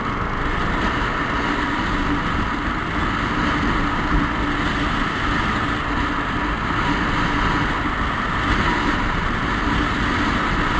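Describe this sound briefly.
Motor scooter riding in traffic: steady engine drone mixed with wind rumble on the microphone.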